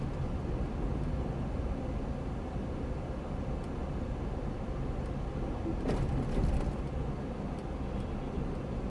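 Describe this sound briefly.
Car driving slowly, heard from inside the cabin: steady engine and road rumble.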